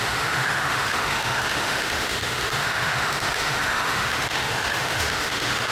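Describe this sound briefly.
HO scale model train, a diesel locomotive pulling passenger cars, running past on sectional track.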